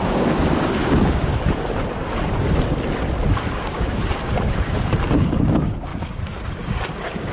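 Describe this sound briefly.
Wind buffeting the camera microphone over water rushing and lapping along a sailing kayak's hull as it moves through shallow water. A few dull knocks come through.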